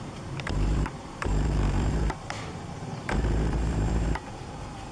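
Low rumble buffeting the camera microphone, switching on and off abruptly in stretches of about a second, with clicks and a thin high whine in short stretches as the camcorder zooms in.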